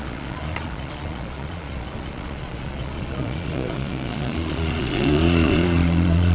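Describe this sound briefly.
Street traffic: vehicles passing on a city street.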